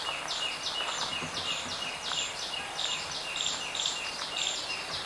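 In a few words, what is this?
chirping animal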